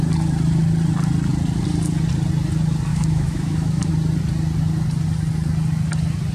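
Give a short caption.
Steady low motor hum, like an engine running, with a few faint sharp ticks scattered over it.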